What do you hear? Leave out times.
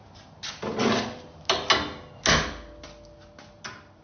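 Hammer blows on a steel bar clamped in a bench vise.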